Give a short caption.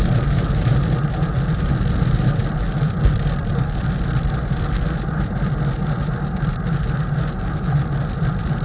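Wind buffeting the microphone of a camera riding in a road bicycle race pack.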